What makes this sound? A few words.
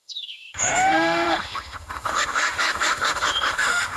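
goose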